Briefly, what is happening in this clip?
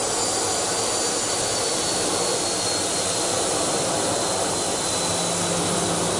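Turbofan engines of a Boeing 737 business jet running as it taxis on the apron.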